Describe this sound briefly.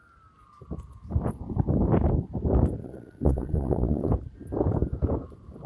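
A distant emergency vehicle siren wailing.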